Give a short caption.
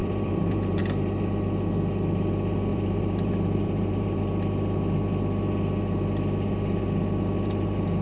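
Shindaiwa DGW280DMII diesel engine welder-generator running steadily, with an even, unchanging engine note.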